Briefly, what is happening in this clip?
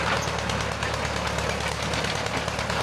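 International diesel crawler dozer's engine running steadily with a rapid chugging exhaust as the machine drives along, with occasional clanks from its tracks.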